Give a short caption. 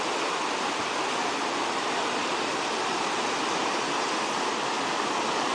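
Floodwater rushing over rocks in a swollen creek: a steady, unbroken rush of whitewater.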